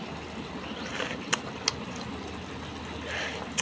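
Beetles in tomato sauce simmering in a pan: a few sharp pops, three of them, over a steady low hum.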